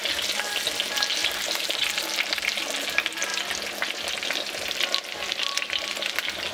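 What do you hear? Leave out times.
Breaded ground-meat patties and sliced onions sizzling in hot oil in a nonstick frying pan, a steady dense crackle, with a wooden spatula scraping and pushing the patties about.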